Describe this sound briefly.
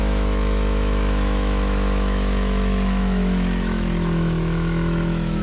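Side-by-side UTV engine running low.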